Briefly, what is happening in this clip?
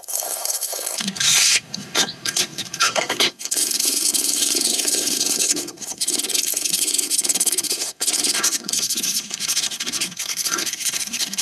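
Sandpaper rubbed by hand over the rusted sheet metal of an old tin money box, scouring off the rust.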